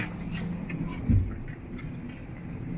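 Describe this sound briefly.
Airliner cabin ambience at the gate.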